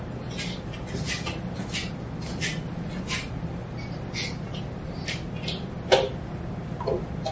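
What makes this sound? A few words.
chess clock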